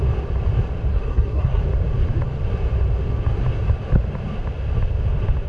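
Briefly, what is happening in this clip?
Wind buffeting the microphone of an action camera riding on a galloping horse: a loud, steady low rumble with rushing noise over it.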